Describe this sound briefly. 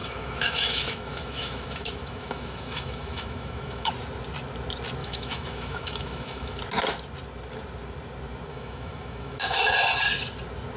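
Spoon scraping the inside of a bowl to get out the last of the porridge.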